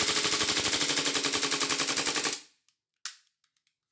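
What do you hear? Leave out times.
KJW KP-18 airsoft Glock 18, a gas blowback pistol, firing on full auto with the slide cycling.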